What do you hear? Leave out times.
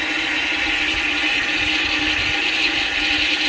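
Restored 2-gallon cast-iron high-level toilet cistern refilling through its high-pressure float valve.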